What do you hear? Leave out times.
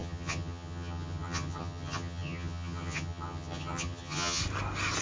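Close-up eating and food-handling sounds: short wet clicks, smacks and crunches of chewing and of fingers pulling apart roasted jackfruit flesh and cooked fish. These come in scattered bursts over a steady low hum.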